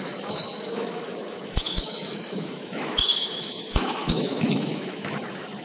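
A basketball bouncing on a gym court, thumping at irregular intervals, with sneakers squeaking on the floor in many short, high-pitched chirps.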